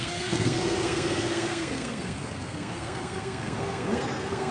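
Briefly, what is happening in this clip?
A parade of motorcycles riding past, engines running.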